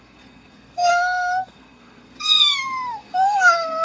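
Kitten meowing three times: a steady meow about a second in, a longer meow that falls in pitch, then a third that rises and falls near the end.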